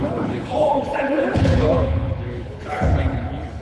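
Soccer ball being kicked and striking the walls during play in an echoing sports hall, two heavy thumps about one and a half seconds in and again about three seconds in. Players' shouts carry faintly underneath.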